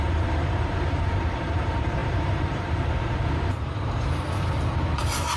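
Steady low room rumble, then near the end a short crunching burst as tin snips begin cutting into a copper-clad circuit board.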